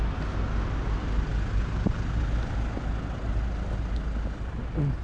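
Steady low rumble of road traffic, with a couple of faint clicks about one and a half and two and a half seconds in.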